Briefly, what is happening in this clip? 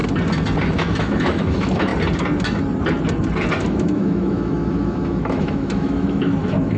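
Excavator's diesel engine running steadily under load, heard from inside the cab, with the hydraulics working and frequent knocks and rattles as the bucket digs and shifts mud.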